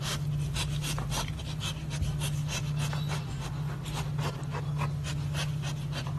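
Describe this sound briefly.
Labrador retriever mouthing and chewing a plush toy: a busy run of wet smacks and teeth clicks, with the dog panting, over a steady low hum.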